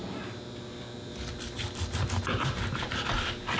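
Knife sawing through a raw ribeye roast on a cutting board: a run of quick, irregular cutting strokes starting about one and a half seconds in, over a faint steady hum.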